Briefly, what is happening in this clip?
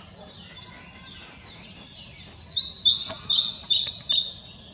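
Male blue-and-white flycatcher singing.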